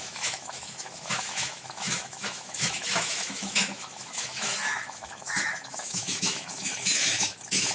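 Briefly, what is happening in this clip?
Thick mutton curry bubbling in an uncovered clay pot on the stove, with irregular small pops and plops.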